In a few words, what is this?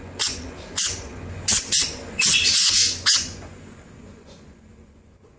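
parrot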